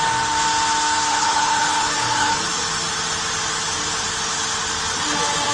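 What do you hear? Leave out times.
Homemade CNC router engraving with a V-bit: the rotary-tool spindle runs at a steady high whine with a dust-extraction hose's suction rushing alongside.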